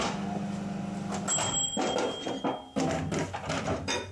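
Microwave oven running with a steady hum that stops about one and a half seconds in, followed by a string of clicks and knocks as its door is opened and the bowl of couscous is taken out.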